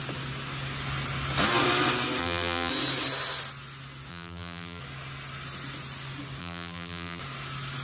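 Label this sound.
power tool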